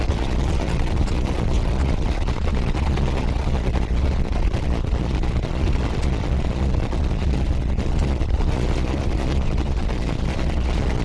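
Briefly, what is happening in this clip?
Steady, loud wind rush on a microphone mounted outside a passenger train coach running at speed, mixed with the rumble of the train's wheels on the track.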